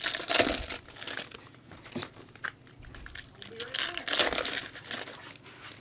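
Foil trading-card pack wrappers being torn open and crumpled by hand: two bursts of crinkling about a second long, one right at the start and one about three and a half seconds in, with small clicks of card handling between.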